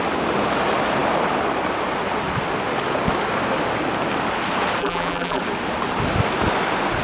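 Sea surf washing steadily on a pebble beach, an even rushing hiss. From about six seconds in, wind buffets the microphone with low rumbling thumps.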